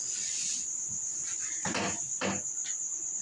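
Steady high-pitched chirring of insects. Two sharp clicks a little past the middle are the loudest sounds.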